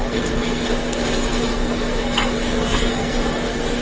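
A metal spoon clicking faintly and irregularly against a roasting pan as pan juices are spooned over sliced pork, over a steady low hum.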